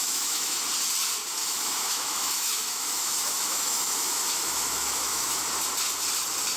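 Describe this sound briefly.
Gravel pouring off the raised bed of a loaded dump truck and out past the tailgate onto a growing pile.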